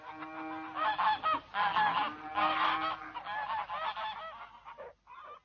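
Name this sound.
goose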